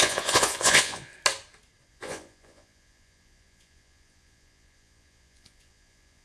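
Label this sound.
plastic packaging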